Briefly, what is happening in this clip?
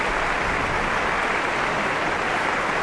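The last of an orchestra's final chord rings out and fades.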